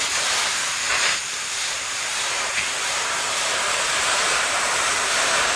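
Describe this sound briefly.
Lotos LTPDC2000D plasma cutter cutting 1/8-inch steel plate.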